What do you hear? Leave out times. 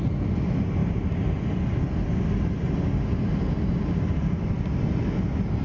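Steady cabin noise inside a Boeing 737-200 on final approach: its Pratt & Whitney JT8D turbofan engines and rushing air, heavy and deep, with faint steady whining tones above.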